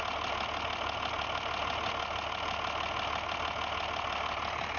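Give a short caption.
12-valve Cummins 5.9 L inline-six turbo diesel running with a light ticking, the engine freshly fitted with 60 lb valve springs and its valves just adjusted.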